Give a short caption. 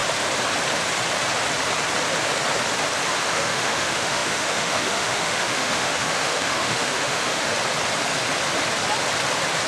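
Mountain creek running over rocks and boulders.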